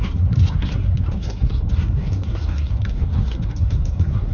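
Small waves lapping and splashing irregularly against a concrete piling close by, over a low steady rumble.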